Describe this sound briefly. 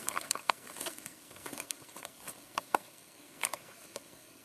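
Camera handling noise: cloth rubbing and brushing against the microphone.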